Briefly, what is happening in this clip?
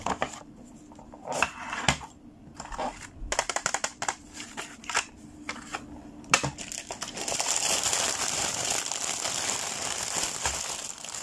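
Clear plastic packaging crinkling as hands open it and take out small pink plastic toy accessories, with light clicks and clatter of the plastic pieces.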